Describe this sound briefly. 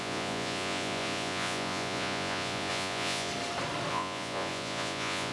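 Steady mechanical din of a fishing longliner's deck machinery while the longline is hauled aboard, with occasional knocks and clicks over it.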